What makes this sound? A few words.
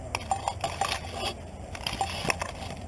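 leaves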